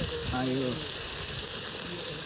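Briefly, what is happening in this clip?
Steady hiss of a steaming pot heating over an open wood fire, with a few sharp crackles from the burning wood.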